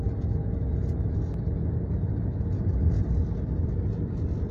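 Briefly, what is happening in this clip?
DB class 232 'Ludmilla' diesel locomotive accelerating, heard from inside its cab: a continuous low rumble from its V16 diesel engine under load, growing gradually louder.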